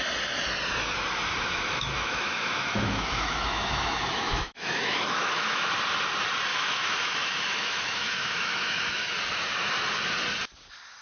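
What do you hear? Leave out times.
Gas cutting torch hissing steadily as its flame works bearings off a dozer final-drive part.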